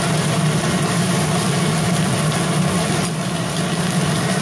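A steady low motor hum with an even hiss over it, unchanging throughout.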